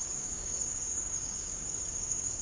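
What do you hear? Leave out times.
Insects trilling in a steady, high-pitched drone.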